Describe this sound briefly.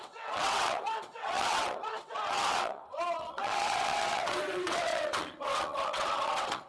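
A group of men chanting and singing together at the top of their voices in a small, echoing dressing room, with hand claps, in a victory celebration. It is very loud throughout.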